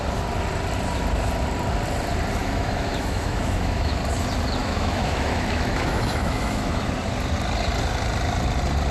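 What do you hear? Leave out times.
City street ambience: a steady low rumble of road traffic, with faint engine hum from passing cars.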